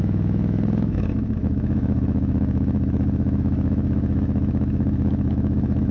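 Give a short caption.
Triumph Scrambler 1200 XC's 1200 cc parallel-twin engine running steadily under way.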